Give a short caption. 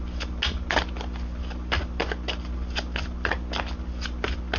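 A deck of tarot cards being shuffled by hand: irregular soft clicks and flicks of cards sliding against each other.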